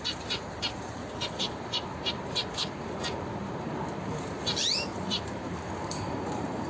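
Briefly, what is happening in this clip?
Zebra finches bathing in a shallow water dish: runs of rapid splashing and wing-fluttering, with a few short chirping calls.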